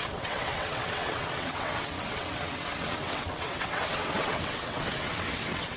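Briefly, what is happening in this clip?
High-pressure water jet from an 1800 W electric pressure washer hissing steadily as it sprays a car's door and wheel.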